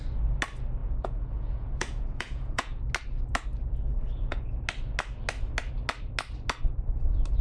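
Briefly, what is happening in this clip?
A fixed-blade knife chopping into a wooden stake to carve a pointed end.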